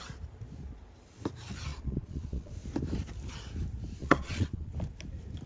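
Knife cutting lamb on a wooden board: irregular soft knocks and scraping, with one sharper knock about two-thirds of the way through.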